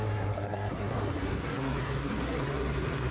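A car engine running steadily close by, with a loud, low, even note.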